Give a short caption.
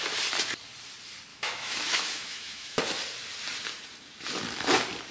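Backpack zippers being pulled open and shut, with the nylon bag rustling as it is packed: a series of quick zips and swishes.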